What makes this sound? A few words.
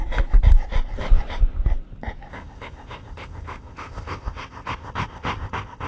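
dog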